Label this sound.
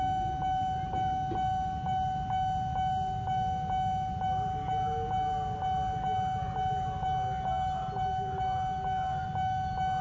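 crossing alarm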